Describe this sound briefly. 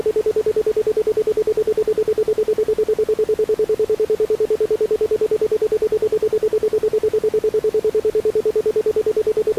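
Isochronic tone for brainwave entrainment: a steady 432 Hz pure tone pulsed on and off in a fast, even rhythm, with nothing else behind it.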